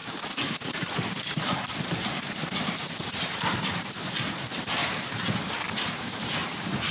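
Hoofbeats of a ridden horse on soft arena footing, a quick run of dull knocks, louder at first as the horse passes close and then fading as it moves away.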